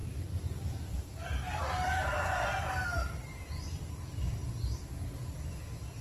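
A rooster crowing once, one long call of about two seconds starting about one and a half seconds in. Short high chirps of small birds come before and after it.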